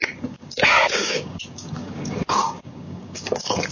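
Close-miked wet mouth sounds of eating a soft food: a loud wet slurp lasting under a second about half a second in, a shorter one a little later, then quick wet smacks and clicks near the end.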